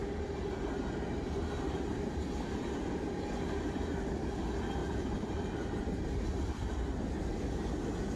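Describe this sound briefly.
Loaded mixed freight train of covered hoppers, tank cars and boxcars rolling past at close range. Its steel wheels make a steady, loud rumble and clatter on the rails, with no let-up as car after car goes by.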